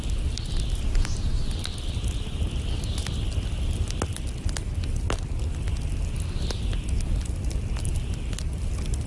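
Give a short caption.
Wood and pine cones burning in an open fire.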